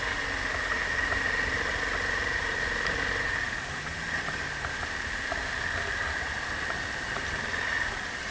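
Enduro motorcycle engine running at low revs while the bike rolls slowly over snow, with a steady high whine. The engine note eases off in the middle and picks up again near the end.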